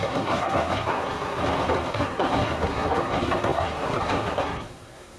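Miele W1 Classic front-loading washing machine in the wash phase: the drum turning, with wet laundry tumbling and water sloshing inside it. The drum stops about four and a half seconds in, and the sound falls away sharply.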